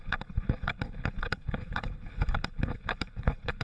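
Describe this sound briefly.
Constant rubbing and knocking of a GoPro HERO3 strapped to a walking poodle's back: a dense, irregular jostling noise that keeps up with the dog's movement.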